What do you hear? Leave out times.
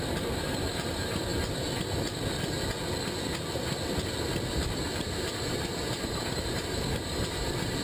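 GWR pannier tank steam locomotive running along the line, heard from the front of the engine: a steady noise of the train moving over the track.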